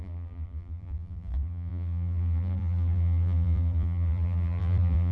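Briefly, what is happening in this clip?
Car engine and road noise heard from inside the cabin while cruising.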